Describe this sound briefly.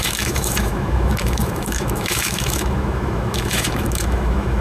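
Dry agarwood (gaharu) chips clicking and rustling against each other and the woven plastic mat as they are handled, in scattered bursts over a steady low background hum.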